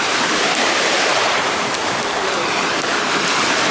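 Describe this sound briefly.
Small waves washing onto a sandy beach, a steady hiss of surf that swells and eases gently.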